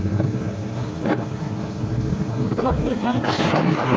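Riding noise from a moving motorcycle: engine and wind rushing over the microphone. It is quieter at first, with a sharp knock about a second in, and the wind noise swells loud near the end.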